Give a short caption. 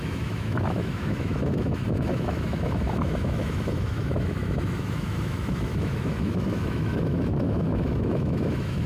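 Loud, steady rush of wind and running noise heard from a moving motor vehicle, with wind buffeting the microphone.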